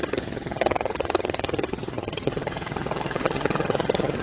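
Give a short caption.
Helicopter in flight, its rotor blades beating in a fast, even chop.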